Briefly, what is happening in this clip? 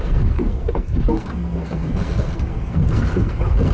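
Wind buffeting the microphone as a steady low rumble, with a few sharp clicks and knocks from handling a small red snapper and its hook and line.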